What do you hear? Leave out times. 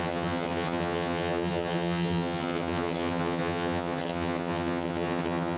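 Steady, loud rushing of wind and sea water past a cruise ship under way.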